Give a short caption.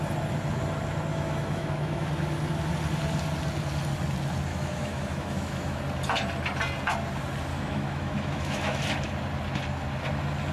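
Diesel engines of a Hitachi Zaxis 350LCN excavator and a four-axle dump truck running steadily.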